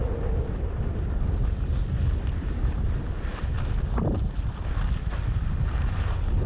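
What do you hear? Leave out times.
Wind buffeting the microphone of a body-worn action camera while riding fast down a groomed ski slope, a steady heavy rumble. Now and then the edges scrape briefly on the packed snow.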